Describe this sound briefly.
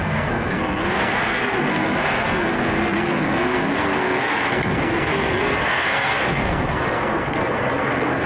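Sprint car engine at racing speed, heard on board at close range.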